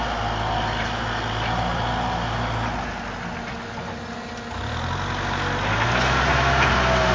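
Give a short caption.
Kubota M6040SU tractor's diesel engine running steadily.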